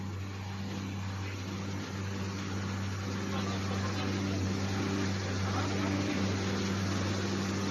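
Single facer corrugated cardboard line running: a steady low machine drone over an even rushing noise, slowly growing louder.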